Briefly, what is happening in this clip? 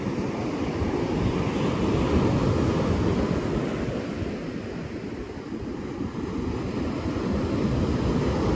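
Surf breaking and washing up a beach, with wind on the microphone.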